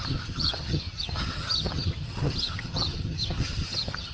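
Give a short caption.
Footsteps on paving stones at a walking pace, with small birds chirping over and over in the background and a steady low rumble.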